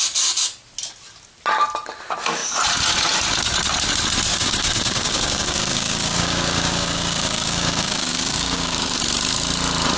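Small air-cooled engine catching and starting about three seconds in, then running with a fast, even beat. It runs, but the owner says its carburetor still needs cleaning.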